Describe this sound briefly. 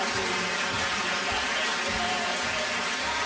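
A man singing to his own acoustic guitar strumming, under steady audience applause.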